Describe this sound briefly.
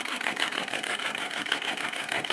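Dürkopp Adler 268-2 twin-needle post-bed industrial sewing machine stitching a seam: a fast, even, rhythmic clatter.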